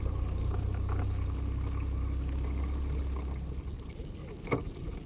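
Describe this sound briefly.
Engine running with a loud low rumble and several sharp knocks as a bass boat is launched off its trailer.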